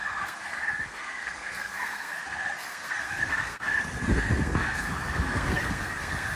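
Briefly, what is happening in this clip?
A huge flock of snow geese calling in flight overhead, a continuous din of many voices. Low buffeting rumbles come and go over it.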